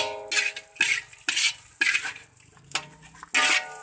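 Metal spatula scraping and knocking against a large metal wok while stirring fried rice: a sharp ringing clang right at the start, then repeated scrapes about every half second, each with a brief metallic ring.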